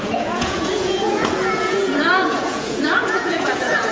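Children's voices talking and calling out, some high-pitched with rising and falling pitch, over a murmur of chatter in a large room.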